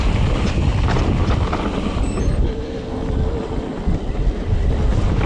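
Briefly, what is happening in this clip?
Wind rushing over the microphone of a moving mountain bike, with a low rumble and scattered knocks and rattles from the bike running over the trail.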